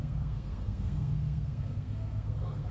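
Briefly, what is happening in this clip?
A loud, steady low rumble that slowly swells, with crowd voices murmuring faintly over it.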